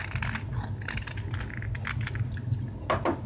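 Knife blade shaving curls off a maple stick: a few short scraping strokes through the wood, then two sharp clicks about three seconds in.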